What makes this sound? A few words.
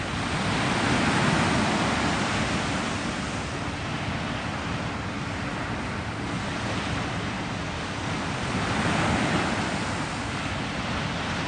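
ocean waves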